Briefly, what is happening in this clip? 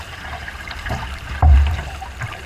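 Canoe pushing through wind-driven chop.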